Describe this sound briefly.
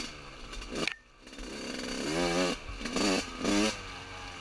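Yamaha YZ125's single-cylinder two-stroke engine revving up and down again and again as the bike is ridden over rough trail.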